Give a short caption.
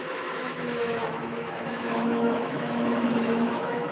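Hand-held immersion blender motor running steadily with its blade down in a pot of cooked lentil soup, pureeing the lentils.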